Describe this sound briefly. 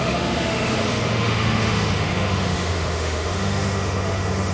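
ACO 460 articulated tractor's 612 hp Mercedes V10 biturbo diesel engine running under load as it pulls a disc tillage implement past.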